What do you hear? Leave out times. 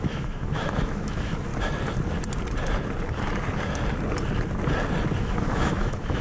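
Mountain bike riding along a dirt singletrack trail: steady tyre rumble and wind buffeting the microphone, with frequent rattles and knocks over bumps.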